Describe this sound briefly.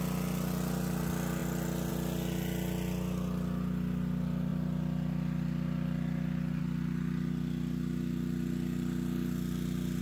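Small gasoline engine of a portable water pump running steadily at a constant speed, under load as it draws water out of a manhole through a suction hose.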